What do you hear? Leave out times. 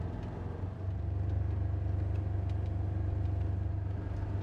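Engine of a small off-road hunting cart running as it drives across rough ground, a low steady hum with light rattling.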